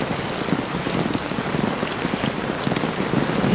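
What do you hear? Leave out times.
Heavy rain falling steadily, a dense hiss dotted with sharp ticks of close drops.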